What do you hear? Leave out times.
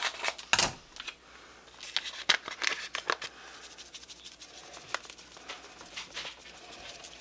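A ranch seasoning packet crinkling and tearing as it is opened and shaken out.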